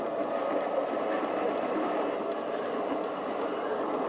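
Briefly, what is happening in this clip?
Alstom X'Trapolis 100 electric train heard from inside a carriage as it pulls away and gathers speed.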